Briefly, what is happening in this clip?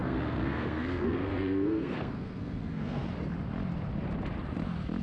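Yamaha 250 motocross bike's engine, heard close up from an onboard camera, revving hard and dropping back again and again as it races around the dirt track.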